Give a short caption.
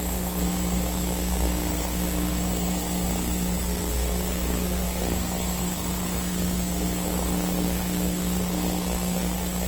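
Steady electrical mains hum with a stack of overtones and a faint high steady whine, unchanging throughout; nothing else is heard.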